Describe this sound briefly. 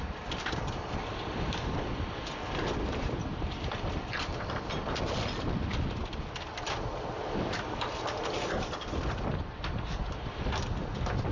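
Oyster shells knocking and clattering on a wooden culling board as a dredged catch is sorted by hand, sharp irregular clicks over a steady rumble of the dredge boat and wind.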